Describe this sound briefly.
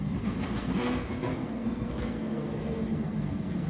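Ferrari 812 Novitec N-Largo's V12 running at low revs in street traffic, its pitch slowly rising and falling as it moves off and eases.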